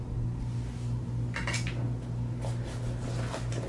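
Small clinks and rustles of gear being handled: a small flashlight put down with a light clink about one and a half seconds in, then a hand rummaging in a nylon backpack, over a steady low hum.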